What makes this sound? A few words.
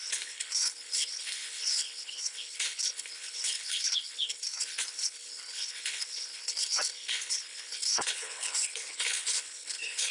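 hoe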